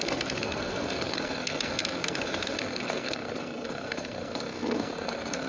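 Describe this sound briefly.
2009 KTM 300XC's two-stroke single-cylinder engine revving up and down as the bike rides tight dirt single track, heard from a camera mounted on the bike. A few sharp knocks and rattles cut through.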